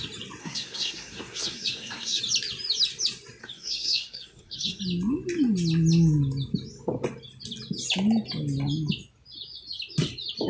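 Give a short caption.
Small birds chirping rapidly and continuously, with occasional sharp knocks of a kitchen knife striking a wooden chopping board as fish are split open.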